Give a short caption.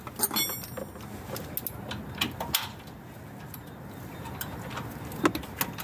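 A 3/8-inch drive, 72-tooth ratchet clicking as it tightens the 17 mm bolt on the lower engine mount in short strokes.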